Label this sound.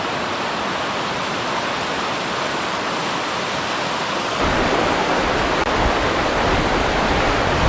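river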